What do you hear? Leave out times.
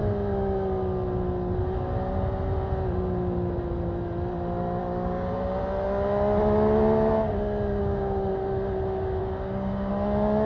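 MV Agusta Brutale 800RR's inline three-cylinder engine heard from on the bike.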